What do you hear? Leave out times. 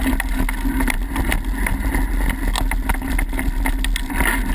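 A mountain bike riding fast over a dirt singletrack, heard through a camera mounted on the bike or rider: a steady rumble and rattle from the tyres and frame on the rough ground, broken by frequent small knocks.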